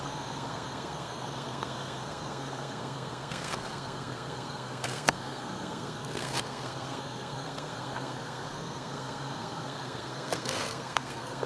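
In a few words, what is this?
gas burner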